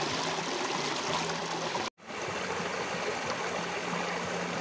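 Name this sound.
stream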